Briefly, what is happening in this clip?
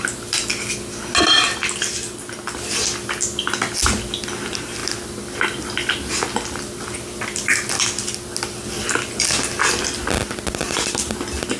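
Metal fork clinking and scraping against a plate as beans and steak are scooped up, in scattered sharp clicks, with close-up chewing between them. A faint steady low hum sits underneath.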